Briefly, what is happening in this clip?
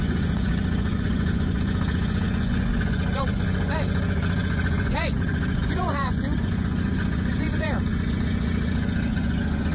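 Old race car's flathead engine running steadily at low revs while the car is driven slowly.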